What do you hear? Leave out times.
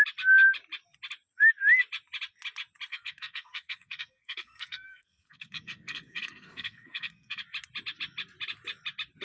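Rose-ringed parakeet calling: a few short whistles that glide up and down, the loudest sounds, over rapid repeated trains of clicky chirps.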